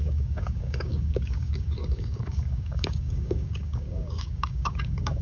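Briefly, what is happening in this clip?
A person chewing canned sausages close to the microphone, with scattered small clicks and scrapes from handling the opened tin can and its rolled lid.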